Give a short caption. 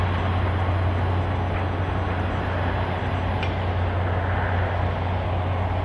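Asphalt cold milling machine at work, its diesel engine running in a steady drone under the grinding noise of the milling drum as its conveyor loads milled asphalt into a dump truck.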